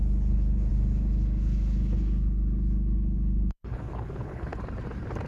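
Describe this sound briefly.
Car engine idling with a steady low hum, heard from inside the car.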